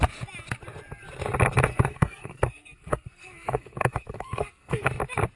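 A child's voice chattering close to the microphone, mixed with frequent knocks and rustles from a handheld camera being handled.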